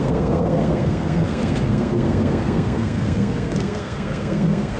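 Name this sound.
thunder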